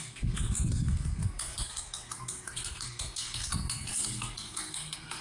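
A Maltese–Shih Tzu mix puppy's claws clicking rapidly on a tile floor as it runs. A loud, low muffled rumble starts about half a second in and lasts about a second.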